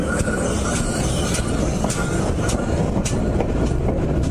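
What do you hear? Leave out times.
Steam tank engine and its coaches rolling slowly past at very close range: a loud steady rumble with sharp irregular clicks from the wheels over the rails.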